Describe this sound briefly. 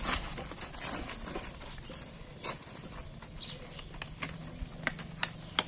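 Paper wrappers of sterile gloves rustling and crinkling as they are opened, with a scattering of sharp clicks and snaps from the gloves and packaging being handled.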